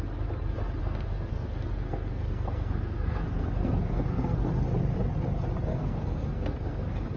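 Diesel engine idling steadily, a low even hum.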